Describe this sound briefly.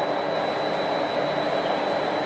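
A 3.6 m wide extrusion laminating line running at production speed, 200 m/min: a loud, steady mechanical rush with a thin high whine over it.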